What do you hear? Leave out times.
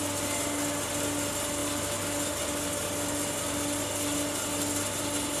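CNC metal-cutting band saw (332 CNC) running under power with no cut.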